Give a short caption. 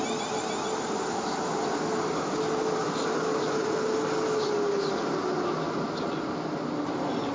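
Siemens Class 450 Desiro electric multiple unit coming to a stop at a platform.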